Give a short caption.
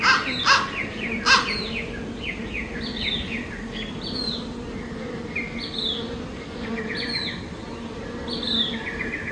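Honey bees buzzing in a steady low hum as they forage among flowers. Small birds sing over it.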